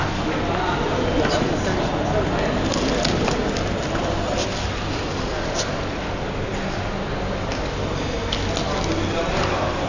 Bremen, vegetable/fruit market
the halls were almost empty at that time as most business is done much earlier. people were packing their goods and cleaning was being done
Bremen, Germany